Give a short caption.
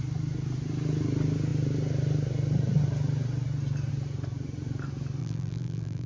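Steady low hum of a running motor.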